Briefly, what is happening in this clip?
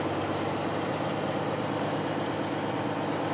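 Engine of a manual-transmission vehicle running in first gear at low speed, heard from inside the cab.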